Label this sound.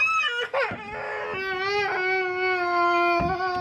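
toddler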